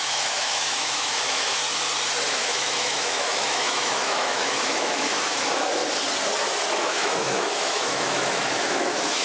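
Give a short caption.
Kranzle K10/122 TS 240-volt electric cold-water pressure washer running steadily, its motor and pump humming under the loud, even hiss of the high-pressure jet spraying onto paving slabs.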